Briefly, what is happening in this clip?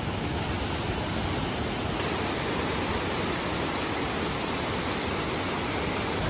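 Steady rushing of large waterfalls in high flow, pouring white water down a rocky gorge.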